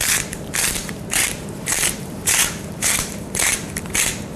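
Hand-twisted salt mill grinding coarse salt, eight short crunching grinds about every half second.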